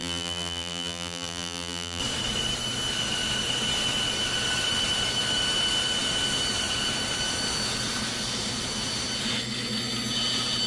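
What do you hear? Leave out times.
Bandsaw cutting through a wooden block, a steady high whine from the blade in the wood over the machine's hum, easing off briefly a few times as the piece is repositioned.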